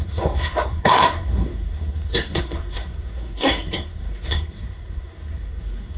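A handful of light clicks and knocks, two of them sharper and louder, as fiber is handled and loaded into a fusion splicer's clamps, over a steady low hum.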